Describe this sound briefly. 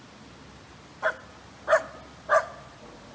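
Kai Ken dog barking repeatedly: about twenty short, sharp barks at uneven spacing, some in quick pairs and runs of three or four.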